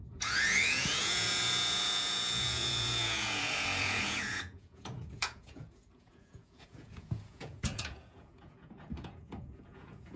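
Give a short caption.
Battery-powered copper press tool running one press cycle.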